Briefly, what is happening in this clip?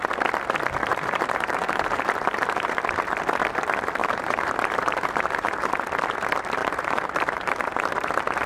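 A large crowd applauding, dense clapping that holds steady and unbroken.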